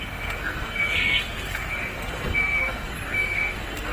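A vehicle's reversing alarm beeping: short, high single-tone beeps, evenly spaced about one every three-quarters of a second, over faint crowd murmur.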